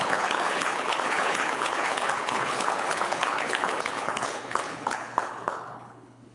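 Audience applauding, dying away about five and a half seconds in and leaving a low steady hum.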